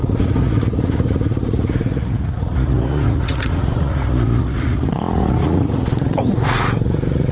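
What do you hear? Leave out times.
Suzuki Bandit 1200's inline-four engine running at low trail speed, the revs rising and falling.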